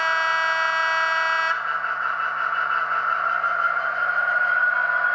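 Sound decoder of an ESU H0 Class 66 model diesel locomotive giving one horn blast of about two seconds through its small speaker, over the steady running sound of the simulated diesel engine. From about two and a half seconds in, the engine sound rises slowly in pitch as the locomotive starts off.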